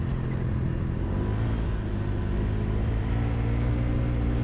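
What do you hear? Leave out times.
Scooter engine running while riding, its pitch rising and falling several times as the throttle opens and closes, over a steady rush of wind and road noise.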